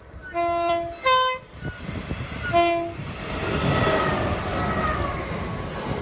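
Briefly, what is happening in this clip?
Freight locomotive horn sounding three blasts of several tones at once.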